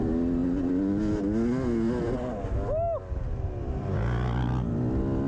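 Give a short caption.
Yamaha dirt bike engine under hard riding, its pitch climbing on the throttle and dropping back again and again as the rider shifts gears and rolls off.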